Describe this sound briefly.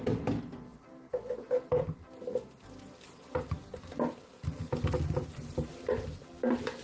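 Kitchen utensil scraping and clinking against the air fryer basket and a serving dish as cooked chicken, potatoes and peppers are moved across: a run of irregular knocks and scrapes.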